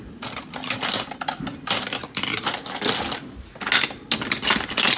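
Irregular light clicks and rustles of close handling, several a second.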